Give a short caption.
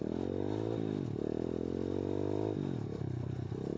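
125 cc pitbike's single-cylinder four-stroke engine under way, revving up and falling back again and again as the throttle is worked, with rattling and scraping from the bike over a rough dirt path.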